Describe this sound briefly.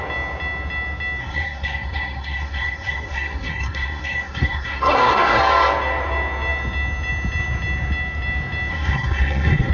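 Train rumbling close by.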